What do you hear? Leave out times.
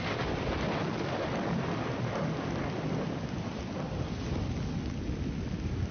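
Storm surf crashing on a pebble beach.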